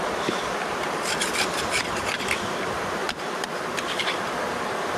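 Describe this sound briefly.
Steady rush of a flowing river, with scattered small clicks and scrapes of grit and rock being worked out of a rock crevice into a gold pan.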